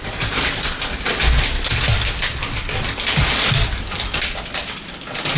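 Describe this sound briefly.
Plastic bags and food packaging rustling, with small knocks and clinks, as items are handled and taken out of a fridge.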